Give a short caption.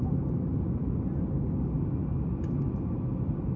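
Steady low rumble inside the cabin of a Boeing 737-9 MAX in flight after takeoff, its CFM LEAP-1B engines and the air noise heard from a window seat, with a faint steady hum above it.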